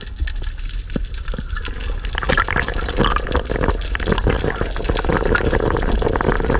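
Underwater sound through a diving camera's housing: water noise and bubbling, dense with many small crackling clicks, quieter at first and building after about a second.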